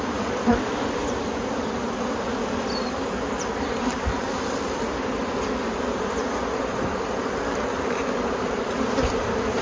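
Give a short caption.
Honey bees humming steadily, the close buzz of many bees on an open brood frame and hive box.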